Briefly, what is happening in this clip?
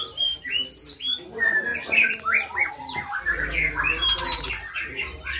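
White-rumped shamas (murai batu) in breeding cages singing: a busy run of varied short whistles, chirps and sliding notes.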